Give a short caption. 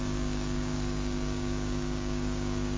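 Steady mains hum with many even overtones over a constant hiss, with no other sound.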